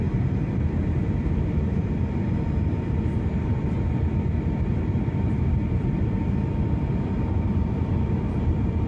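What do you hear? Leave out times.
Steady cabin noise inside an Airbus A321 in flight, heard from a seat over the wing: engine and airflow noise, strongest at the low end, with a few faint steady high tones from the engines over it.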